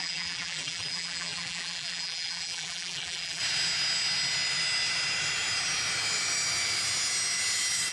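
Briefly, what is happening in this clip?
Fokker 70 jet taxiing, its two rear-mounted Rolls-Royce Tay turbofans running at low power with a steady roar and several high whining tones.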